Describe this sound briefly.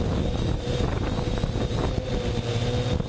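Drone's electric motors and propellers whining steadily at close range, the pitch wavering slightly as the throttle changes, over a low wind rumble on the microphone.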